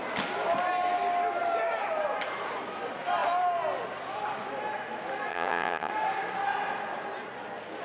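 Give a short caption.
Ice hockey play.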